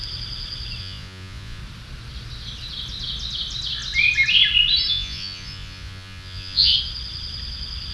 Warren Lake Cape Breton Highlands National Park Nova Scotia
Warren Lake in the Cape Breton Highlands National Park in Mid June. You can hear Swainsons Thrush, Least Fly Catcher, Coyote Barking, ocean surf and the sounds of Lobster Fishermens boats as they collect traps.
NS, Canada, 13 June 2010